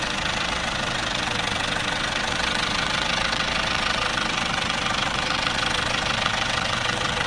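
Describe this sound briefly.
Forklift engine running steadily.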